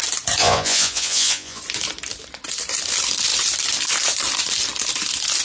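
Clear plastic wrapper of a pack of glossy photo paper crinkling in the hands as it is opened, in irregular bursts with a short lull about two seconds in.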